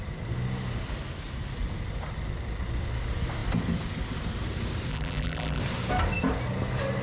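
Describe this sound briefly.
A vehicle engine running steadily.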